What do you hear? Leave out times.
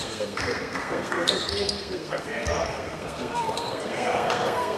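Basketball game in a large sports hall: voices of players and spectators calling out, with a ball bouncing on the hardwood court and scattered knocks.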